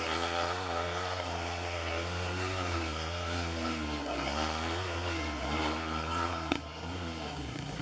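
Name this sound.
motorcycle engine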